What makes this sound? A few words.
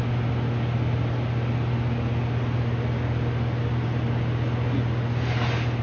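hum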